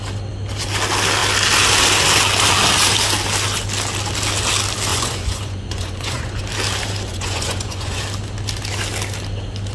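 Tissue paper rustling and crinkling as it is folded back from a pair of shoes in a cardboard shoebox. It is loudest for a couple of seconds starting about half a second in, then turns to lighter, uneven rustling of paper as a shoe is handled.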